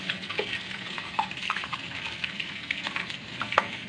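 Stinky tofu deep-frying in a wok of hot oil: a steady sizzling crackle with a few sharper pops, over a low steady hum.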